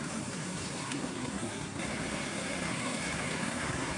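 Steady, loud motor-vehicle noise: engine and road rumble, with a change in its sound about two seconds in.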